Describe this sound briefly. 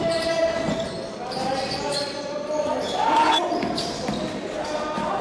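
Live court sound of an indoor basketball game: the ball bouncing on the hardwood floor amid players' shouts and calls, echoing in a large gym.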